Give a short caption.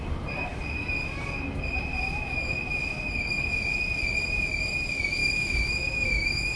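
Tokyo Metro 7000-series subway train running, heard from inside the car: a steady low rumble of wheels on rail.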